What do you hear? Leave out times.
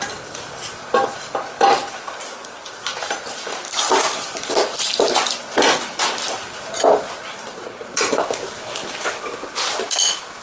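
Tyre levers and other metal tools clinking and knocking against a scooter wheel rim while a tyre is worked onto it by hand, in irregular sharp taps.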